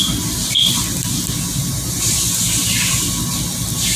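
Someone smoking a blunt. There are a few short lip smacks and clicks as she puffs on it in the first second and a half, the loudest about three quarters of a second in. Then comes a soft hiss of breath as the smoke is drawn in and let out.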